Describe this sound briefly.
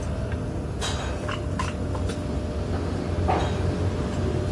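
Steel pieces clinking and knocking as they are handled and fitted together, a few light strikes scattered over a steady low hum.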